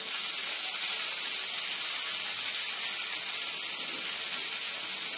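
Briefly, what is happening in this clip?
Tomato dosa batter sizzling on a hot nonstick dosa tawa.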